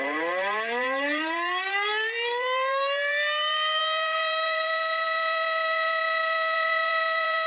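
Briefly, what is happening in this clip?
Civil-defense-style warning siren. It winds down to its low pitch.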